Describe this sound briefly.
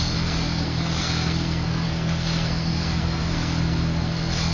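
A steady low hum runs throughout, with a few faint light clicks and rustles as the anchor light's wiring is handled at the Power Pole.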